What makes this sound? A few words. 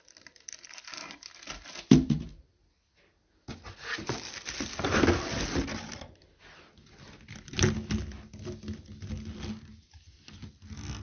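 plastic bag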